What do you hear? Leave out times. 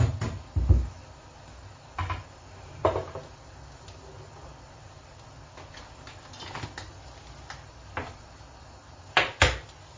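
Kitchen clinks and knocks: a spatula scraping and tapping a glass bowl over an enamel pot, with scattered sharp knocks of dishes.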